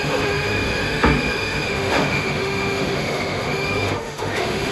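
Electric food chopper's motor running with a steady whine as it grinds food, with a sharp knock about a second in; the motor cuts out briefly just after four seconds and starts again.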